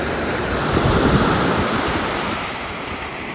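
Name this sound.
sea waves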